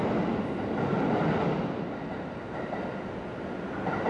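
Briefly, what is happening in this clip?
JR West 681- and 683-series electric express train running on the rails.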